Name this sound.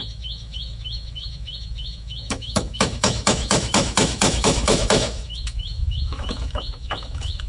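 knocking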